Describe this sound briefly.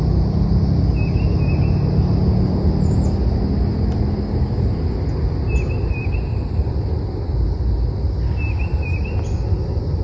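Outdoor ambience.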